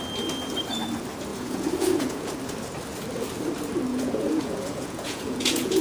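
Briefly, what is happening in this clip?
Racing pigeons cooing continuously in their loft, many low throaty coos overlapping.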